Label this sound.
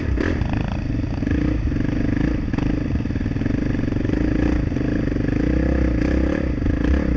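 dirt bike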